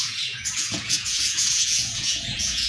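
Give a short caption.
Budgerigars chirping and chattering continuously in a dense, high-pitched stream.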